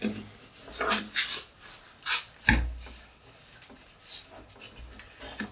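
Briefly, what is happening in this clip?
Handling noises as a homemade shop vac's plywood lid and wooden motor housing are turned over by hand: scattered light knocks and rubs of wood.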